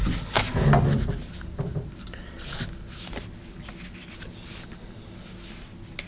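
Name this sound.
trading cards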